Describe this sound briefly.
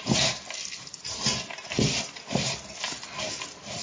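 Raw red lentils coated in oil and spices being mixed by hand in an aluminium pot: soft, irregular rustling and squishing of the grains, with a few sharper sounds as the hand works against the pot.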